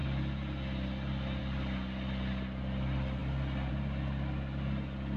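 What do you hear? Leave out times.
Vehicle engine running while driving, heard from inside the cab over road noise.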